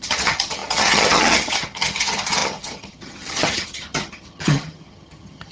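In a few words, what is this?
wrapping paper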